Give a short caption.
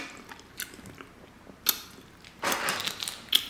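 Close-miked eating of boiled crawfish in sauce: wet smacking, sucking and chewing, with crawfish shells crackling as they are pulled apart by hand. The sounds come in irregular clusters of quick clicks and smacks.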